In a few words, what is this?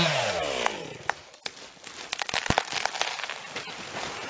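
chainsaw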